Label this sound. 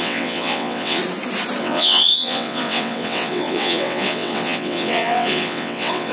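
bird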